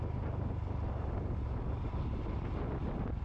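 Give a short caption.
Single-cylinder adventure motorcycle on the move, its engine running steadily under a constant rush of wind and road noise.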